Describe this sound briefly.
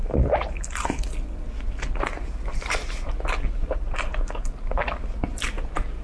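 Close-miked eating: a person biting and chewing soft, saucy food, with a dense run of short mouth smacks and clicks.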